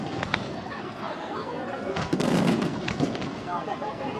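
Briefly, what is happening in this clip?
Aerial fireworks bursting overhead.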